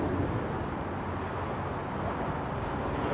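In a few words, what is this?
ambient noise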